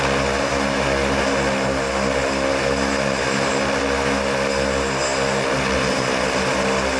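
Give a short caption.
Propellers of a manned multirotor hovering: a steady droning whir made of several close pitches that waver slightly against each other.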